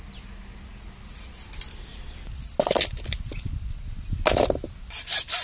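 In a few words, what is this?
hacksaw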